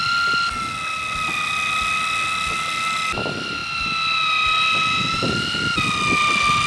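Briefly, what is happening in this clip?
Miya electric fishing reel's motor whining steadily as it spins the spool and winds in braided line, the pitch wavering slightly up and down. The whine breaks off abruptly and restarts several times, with light knocks and rumble underneath.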